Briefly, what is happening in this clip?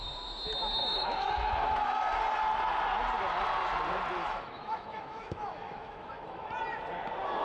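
Football match sound in a near-empty stadium: a mix of players' and spectators' voices.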